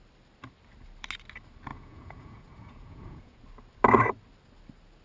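Small clicks and scrapes of fishing tackle being handled in a canoe, then one short, loud splash about three and a half seconds in as the bass is dropped back into the creek over the side of the canoe.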